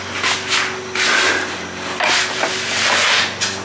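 Handling noise: several short rubbing and scraping sounds, with one sharper knock about two seconds in, over a faint steady hum.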